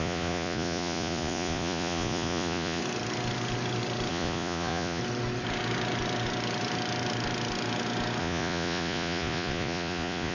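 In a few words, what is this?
engine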